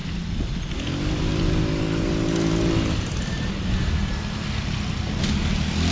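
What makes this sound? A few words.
ATV engine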